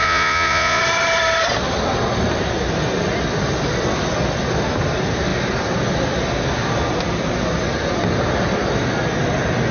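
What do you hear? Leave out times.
Large bandsaw resawing a thick, wide board: a steady whine with a loud hiss from the blade cutting.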